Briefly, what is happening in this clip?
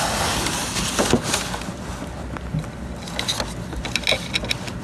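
Handling noise of a cable connector being fitted into the port on the back of a computer monitor: rubbing and fumbling.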